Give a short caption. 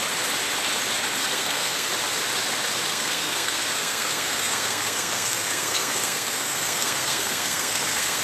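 Steady rain falling on a pond and a wooden deck, an even, unbroken hiss of drops.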